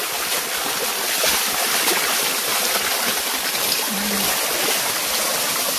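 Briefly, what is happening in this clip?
Running water pouring and splashing steadily as bunches of minari (water dropwort) are swished through it to wash them.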